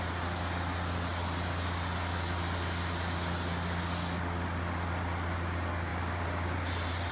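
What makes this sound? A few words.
spray gun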